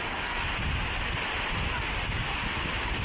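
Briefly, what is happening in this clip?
Small waves washing and fizzing over a sandy shore in a steady hiss.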